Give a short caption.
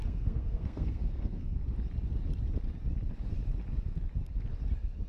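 Wind buffeting the camera microphone and tyres rumbling over a dirt trail as a mountain bike descends at speed, with constant uneven rattling from the rough ground.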